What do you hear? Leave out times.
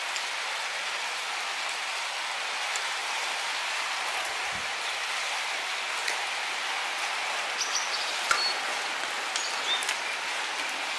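Light clicks and soft knocks of sliced onion, tomato halves and raw meat pieces being laid by hand into a dry granite-coated pan, over a steady even hiss like light rain.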